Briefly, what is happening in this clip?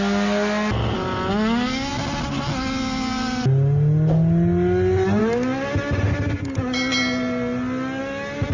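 Honda four-cylinder engine accelerating hard, heard from inside the cabin: the engine pitch climbs, drops at each gear change and climbs again.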